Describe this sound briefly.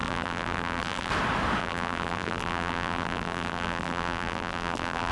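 Steady outdoor background noise.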